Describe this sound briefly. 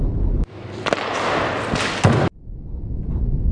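Several sharp thuds, each closing a short loud stretch over a low rumble.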